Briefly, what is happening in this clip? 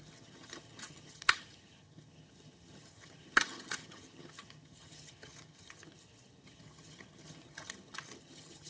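A dry cement cake snapping and crumbling in bare hands.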